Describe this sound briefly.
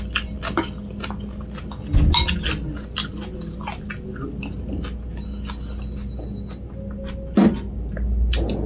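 A person chewing food close to the microphone, with many small wet clicks and a few sharp knocks of chopsticks and spoon against the dishes.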